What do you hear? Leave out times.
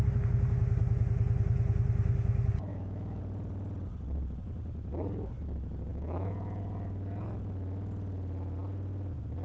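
CFMOTO ZFORCE 950 side-by-side's V-twin engine running under load, its note rising and falling with the throttle.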